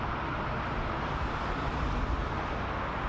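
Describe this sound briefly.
Car interior road and engine noise while driving, a steady low rumble.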